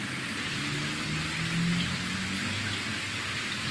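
A steady, even hiss with faint low tones underneath.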